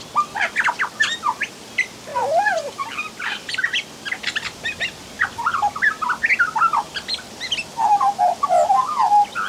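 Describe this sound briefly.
Female Western Australian Magpie (Gymnorhina tibicen dorsalis) singing a long, fast run of short warbling, chattering notes mixed with mimicked calls of other birds.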